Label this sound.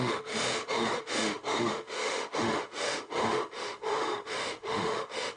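breathing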